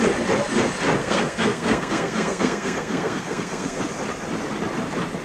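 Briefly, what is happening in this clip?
Steam locomotive on the move, its exhaust beating in a rapid, even rhythm.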